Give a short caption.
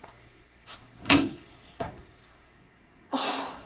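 A few light knocks and clicks of things being handled on shelves.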